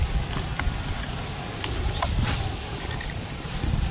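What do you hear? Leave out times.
Steady, high-pitched chorus of insects droning without a break.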